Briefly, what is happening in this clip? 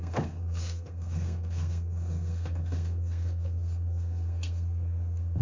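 Hand-work noises of fibreglass tabbing being laid in with epoxy: scattered light clicks and knocks of the brush, cup and cloth over a steady low hum.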